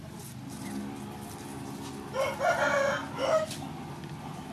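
A rooster crowing once, about two seconds in, lasting about a second and a half.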